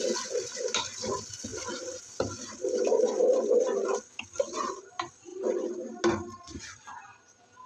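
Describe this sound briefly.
Wet ground onion paste bubbling and sputtering in hot oil in a non-stick saucepan as a wooden spoon stirs it, with a few sharp knocks of the spoon against the pan.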